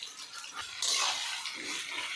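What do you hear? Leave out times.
Onions dropped into hot oil with whole spices, frying in a pan.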